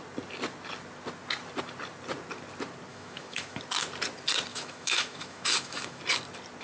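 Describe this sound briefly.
Close-miked eating: crisp crunching bites and chewing of spicy seafood papaya salad with raw vegetables.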